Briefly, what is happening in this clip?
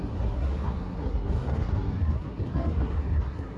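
Hiroden 800-series street tram no. 802 rolling away along street-running track.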